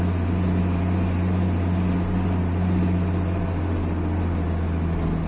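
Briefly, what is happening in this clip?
Vehicle engine heard from inside the cab, running with a steady, loud hum while climbing a steep street.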